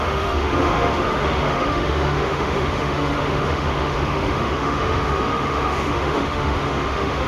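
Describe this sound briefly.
Seibu 6000 series electric train, which has a Hitachi GTO-VVVF inverter, running at a steady speed, heard from inside the car. The rolling noise is continuous.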